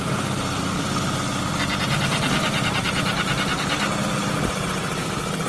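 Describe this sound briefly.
Homemade V12 engine of a large scale-model Tiger tank, loosely patterned on the Maybach V12, idling steadily.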